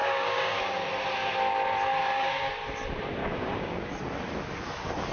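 Race car engines at speed going past, the engine note falling in pitch, giving way to a rougher rush of noise about three seconds in.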